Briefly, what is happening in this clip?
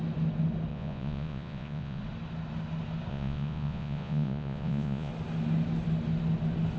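Party fishing boat's engines running steadily as it motors out through the inlet: a constant low drone over a hiss of wind and water noise.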